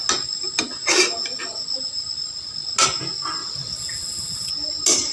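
Sharp knocks of a metal utensil against a steel cooking pot, the loudest about two and a half seconds in and another near the end, with a few lighter clicks earlier. Under them runs a steady high-pitched chirring of crickets.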